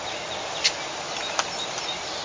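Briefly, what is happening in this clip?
Rural field ambience: a steady hiss of open-air noise with a few faint clicks and short, high bird chirps.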